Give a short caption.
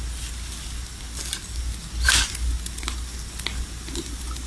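Small wood fire crackling.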